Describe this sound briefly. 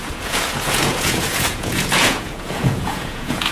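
Plastic shopping bags rustling and crinkling as things are taken out of them.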